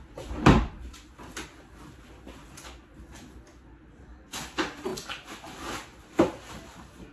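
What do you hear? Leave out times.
Kitchen items being handled during cleaning.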